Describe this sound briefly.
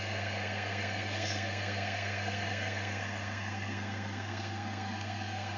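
Round stacking-tray food dehydrator running: its fan blowing with a steady low electrical hum.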